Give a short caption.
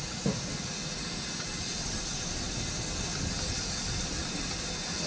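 Steady rumble of wind buffeting the microphone of a bicycle in motion.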